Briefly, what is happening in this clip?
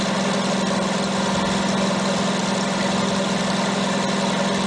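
The upper engine of a Michigan TLDT20 truck crane, a 320 cubic inch Hercules flathead six, running steadily on all six cylinders after years stuck.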